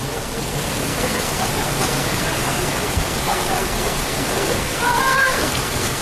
Randonnai, France - Etoile du Perche
Etoile du perche au milieu de la forêt, il pleut, les enfants courrent s'abriter, Zoom H6 et micros Neumann